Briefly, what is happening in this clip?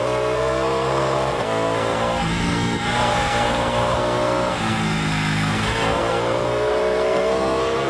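Sport motorcycle engine at hard throttle on track. The revs climb steadily in each gear and fall away at each shift or braking point, several times over.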